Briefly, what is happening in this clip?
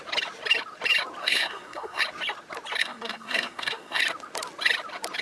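Chukar partridges calling: rapid, repeated cackling notes from several birds.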